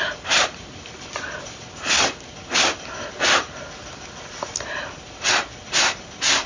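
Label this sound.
blowing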